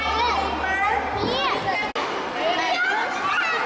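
A crowd of young children talking and calling out over one another, many high voices at once, with a brief dropout about halfway through.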